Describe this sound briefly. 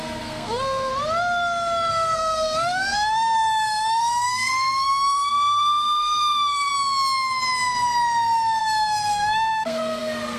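Fire engine siren winding up and down: each time the pitch climbs quickly.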